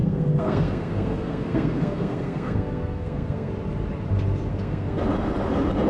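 A train running on rails, heard from inside the driver's cab: a steady rumble with some steady tones and a few wheel clacks, changing abruptly in character about a half, two and a half and five seconds in.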